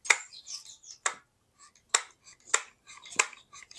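A HART 20V cordless hot glue gun dabbing dots of glue onto a polystyrene foam strip, with about five short, sharp clicks spaced roughly a second apart.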